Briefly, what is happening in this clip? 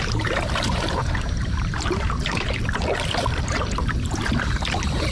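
Small waves lapping and splashing against the plastic hull of a Moken 12.5 kayak as it glides along, with many short sharp splashes.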